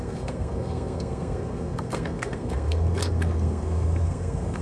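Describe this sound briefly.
Hands kneading and squeezing stingray pieces in chili-sauce marinade in a stainless steel bowl: wet squishing with scattered sharp clicks.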